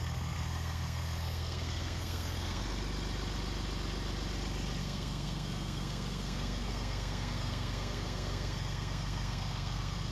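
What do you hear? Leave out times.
Diesel engine of a 2006 Peterbilt roll-off truck idling steadily, its low hum shifting a little in pitch a few times.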